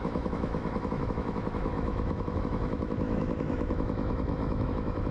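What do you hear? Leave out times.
Motorcycle engine running at steady, even revs with a fast regular pulse. The engine has been freshly rebuilt with a new piston, oil pump and connecting rod and is being run in gently.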